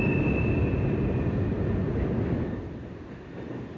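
Freight train of double-stack container cars passing over a steel girder bridge: steady heavy rumble of wheels on rail. A high, steady wheel squeal sounds over it and fades out within the first couple of seconds, and the rumble drops somewhat about three seconds in.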